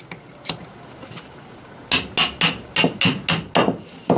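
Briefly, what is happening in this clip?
Small ball-peen hammer tapping a steel pin punch to drive the straight retaining pin for the nut out of a York 100 vise's cast body.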